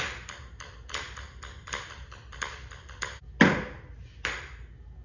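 Ping pong balls bouncing on a concrete floor: a quick, irregular run of light clicks, several a second, with a louder knock a little under three and a half seconds in.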